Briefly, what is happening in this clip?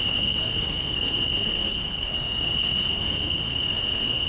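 Night chorus of crickets: a steady, unbroken high trill, with a low hiss underneath.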